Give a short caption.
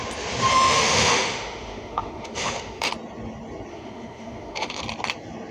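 Small oxidised gold-tone metal bead caps and charms clicking and clinking against one another and a plastic organiser box.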